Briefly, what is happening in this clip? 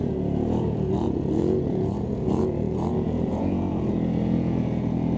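Snorkeled ATV engine pulling through deep mud and water, the revs rising and falling with the throttle.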